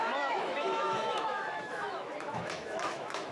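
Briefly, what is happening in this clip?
Crowd of football spectators chattering, with louder shouts and cheers as a running play unfolds.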